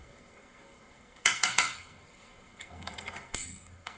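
Spoon and small food-colouring jar clinking against a ceramic bowl: three quick sharp clinks about one and a half seconds in, then a scatter of lighter clicks and taps.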